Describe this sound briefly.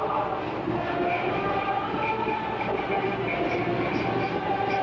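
Choir singing Latin Gregorian chant in a requiem mass, with long held notes that shift slowly in pitch.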